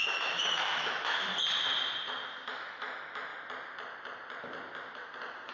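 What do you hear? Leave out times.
Table tennis rallies: the ball clicks back and forth off the bats and the table at an even pace.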